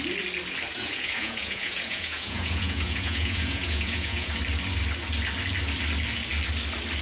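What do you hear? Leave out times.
Chicken kebab pieces frying in hot oil: a steady crackling sizzle.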